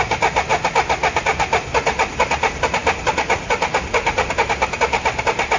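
Starter motor cranking a Nissan Terrano's diesel engine in a fast, even rhythm of about seven compression pulses a second, without the engine catching, even with a petrol-soaked rag at the air intake. Such a no-start with normal cranking points to a failed high-pressure fuel pump or injectors.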